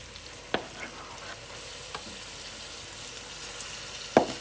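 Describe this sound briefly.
Minced meat with peas and carrots sizzling as it fries in a large aluminium pan, a spatula scraping and knocking against the pan as it is stirred.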